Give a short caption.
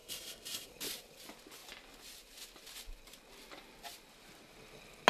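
Metal utensils and cookware clinking, knocking and stirring.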